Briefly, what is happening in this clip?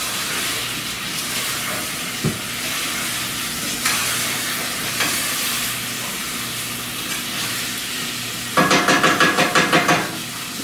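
Blackberries simmering and hissing in a saucepan while a wooden spoon stirs them.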